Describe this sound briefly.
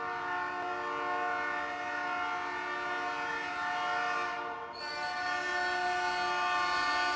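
Norfolk Southern GP38-2 locomotive's horn sounding for a grade crossing.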